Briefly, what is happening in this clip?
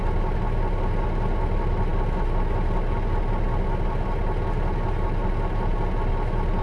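Mitsubishi Fuso Aero Bus KL-MS86MP diesel engine running steadily, heard from inside the coach, with an even hum whose pitch does not change.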